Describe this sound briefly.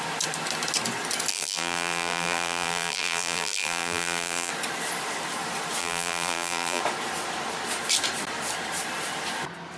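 Unboxing handling noise: a cardboard product box opened and plastic insert trays and packaging handled, giving irregular sharp clicks, taps and rustles over a steady hum.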